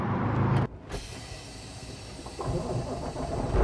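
Kenworth W900L semi truck's diesel engine idling with a steady low hum. About a second in, the sound cuts abruptly to a quieter, steady hiss.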